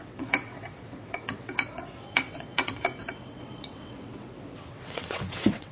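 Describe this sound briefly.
Clinks from a small glass jug of cold water.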